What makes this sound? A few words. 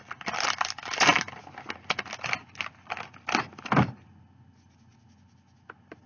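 paper packet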